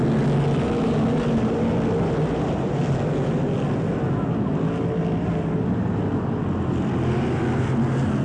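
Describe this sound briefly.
A pack of BriSCA F1 stock cars racing, their V8 engines revving hard, the pitch rising and falling as they lap.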